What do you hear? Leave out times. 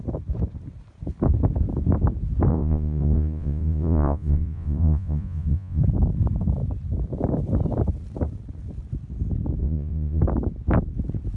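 Wind buffeting the microphone.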